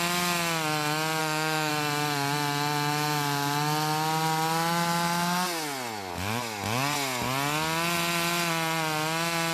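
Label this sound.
chainsaw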